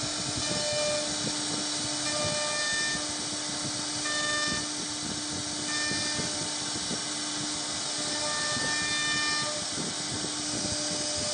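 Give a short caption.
CNC router spindle with its bit carving a relief pattern into a solid wood panel. It makes a steady high whine over the hiss of the cutter chewing the wood, and its overtones swell and fade as the bit moves through the cut.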